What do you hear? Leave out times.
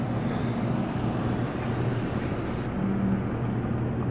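A steady low machine hum under an even rushing background noise.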